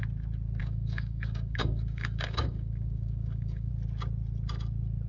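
Short metallic clicks and scrapes of hands working a fuel-line fitting loose at a pickup's frame-mounted fuel filter, over a steady low hum. The clicks come thickest about one and a half to two and a half seconds in.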